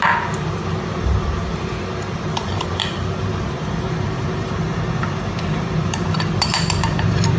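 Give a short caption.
A metal spoon clinking and scraping against a glass bowl and plate as seasoning is spooned onto raw beef steaks. The clinks are sharp and scattered.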